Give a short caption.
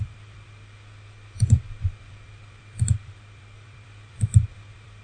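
Computer mouse clicking.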